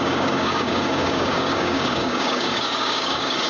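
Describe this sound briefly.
Mill-drill running with its drill bit boring down into a metal banjo-bolt blank, a steady machining noise from the cut.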